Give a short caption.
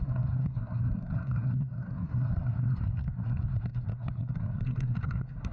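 Muffled wind and rolling rumble on a mountain bike's action camera as it rides a rocky dirt singletrack, with scattered short knocks and rattles from the bike going over rocks.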